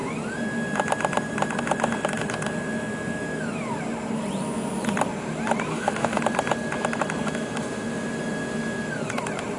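Stepper motor under a 3D-printed turntable, driven by a DRV8825 driver, making two rotation moves. Each move is a whine that rises in pitch as the motor speeds up, holds steady for about three seconds with rapid clicking over it, then falls as it slows to a stop.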